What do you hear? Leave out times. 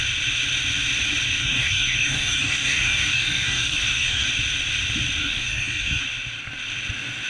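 A car driving on a gravel road, heard from a camera mounted outside on the bonnet: steady wind rushing over the microphone over a low rumble of tyres on gravel.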